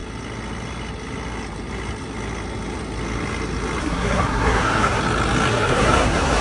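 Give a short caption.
Tata 407 4x4 mini truck's engine.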